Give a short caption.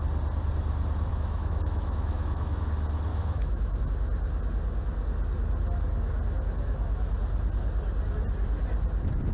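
Loud, steady low rumble of wind buffeting the microphone and vessel noise aboard a ship under way at sea, with indistinct voices faintly underneath. The rumble changes abruptly in character several times.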